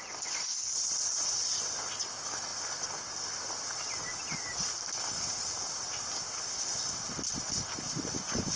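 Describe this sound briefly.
Tap water spraying from a garden hose wand into a five-gallon plastic bucket packed with pulled weeds.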